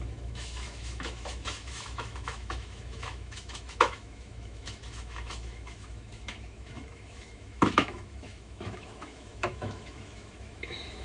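Cooking utensils clinking and knocking against a frying pan and bowl while fritters fry, with a light crackle of frying and a steady low hum underneath. The loudest knocks come about three and a half seconds in and as a quick double knock about seven and a half seconds in.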